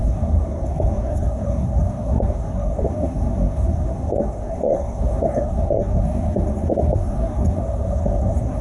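Inside the cabin of a Boeing 737-900 taxiing: a steady low rumble and engine hum, with a string of short, irregular knocks and rattles as the airliner rolls over the taxiway, the sharpest about two seconds in and a cluster of them in the middle.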